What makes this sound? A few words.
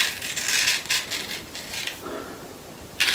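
straight razor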